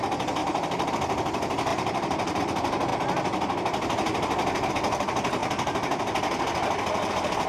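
Big Thunder Mountain Railroad mine-train roller coaster running along its track, a loud, steady, rapid clatter.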